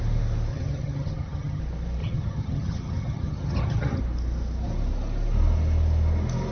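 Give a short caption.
Hand-eating from metal plates: fingers mixing rice and curry.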